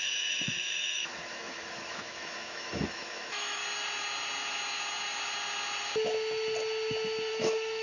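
A small electric motor running steadily, its pitch shifting in steps a few times, with a few light knocks over it.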